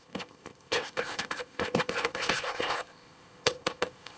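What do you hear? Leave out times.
Handling noises at a camp table: scattered light knocks and clicks of dishware.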